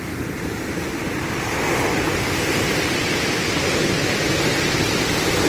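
Sea surf breaking and washing up a pebble beach, a steady rush of water that grows louder about two seconds in as a wave comes in.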